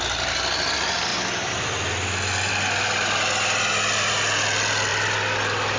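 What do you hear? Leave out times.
Arjun main battle tank's V10 diesel engine running loudly as the tank manoeuvres, a deep steady drone that steps up and down in pitch.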